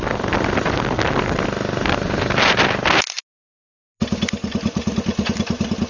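Motorcycle engine running under way, mixed with wind rush, for about four seconds, then cut off. After a short silence, motorcycle engines idle with an even, rapid beat, with a few sharp clicks near the end.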